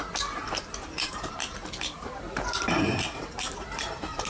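Close-up mouth sounds of a person eating by hand: chewing, with irregular wet lip-smacking clicks, one sharper click about a second in and a short fuller mouth noise around three seconds.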